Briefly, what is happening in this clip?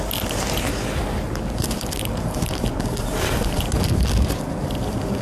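Cloth rustling and crackling against a clip-on lapel microphone as the wearer handles her dress and scarf.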